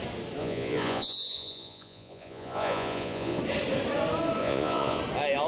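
Indistinct voices of spectators and coaches echoing in a gymnasium, with a brief high steady tone about a second in, followed by a short lull before the voices pick up again.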